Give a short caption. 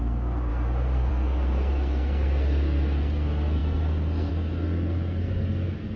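Wind buffeting the microphone with road and tyre noise as an e-bike pulls away and rides along a road.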